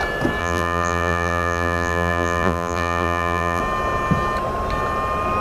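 Steady high-pitched whine from an electrofishing unit (a PDC 8 FET shocker): several tones held together, breaking off and shifting a little in pitch a few times, with faint short chirps above them.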